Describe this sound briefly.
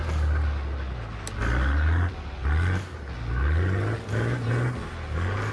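Four-wheel-drive engine revved in repeated short bursts, its pitch rising and falling each time, as the vehicle crawls up a steep rutted dirt-and-rock climb with its wheels spinning. A few sharp knocks sound over it.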